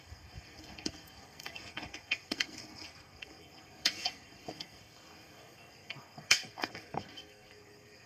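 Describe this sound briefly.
Metal ladle clinking and scraping against the inside of a large metal cooking pot as the meat in it is stirred and turned.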